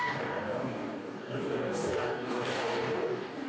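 Indistinct talking by people around a squash court, with a single sharp knock about two-thirds of the way through.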